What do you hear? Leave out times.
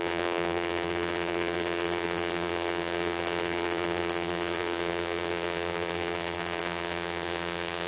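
Heavy machinery running steadily with a constant mechanical noise.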